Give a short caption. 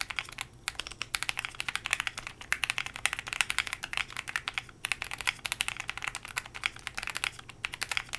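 Continuous fast typing on a Zoom65 mechanical keyboard with lubed Outemu Sky 62g switches on a polycarbonate plate, in a case packed with foam.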